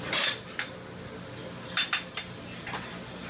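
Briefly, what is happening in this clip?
Commercial kitchen noise: the steady hum of kitchen equipment with metal pans and utensils clattering.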